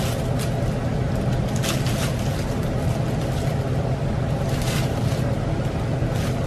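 Steady low room hum, with a few faint, short scratchy rustles from a golden retriever puppy nibbling and shifting in a plush dog bed.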